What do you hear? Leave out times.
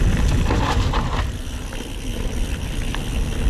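Wind buffeting the action camera's microphone and tyre rumble as a Ghost Riot mountain bike is ridden at speed over a dirt trail, a steady low rumbling noise with rattles from the bike.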